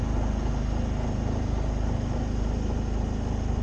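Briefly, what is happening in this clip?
A sailing yacht's inboard engine running steadily while motoring, a low even drone with no change in speed.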